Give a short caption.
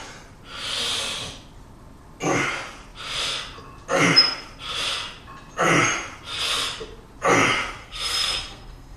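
A man breathing hard through a set of heavy seated barbell overhead triceps extensions. A few loose breaths come first.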